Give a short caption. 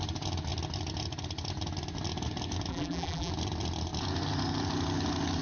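Drag cars' engines at full throttle through tire-spinning burnouts, revving up and down in sharp sweeps.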